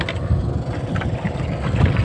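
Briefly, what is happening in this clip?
Low, steady rumble around a bamboo outrigger boat, with scattered sharp clicks and knocks of wood and rope.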